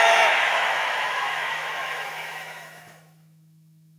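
A church congregation calling out together, many overlapping voices in a reverberant hall. The voices fade out smoothly and are gone about three seconds in, leaving a low steady hum.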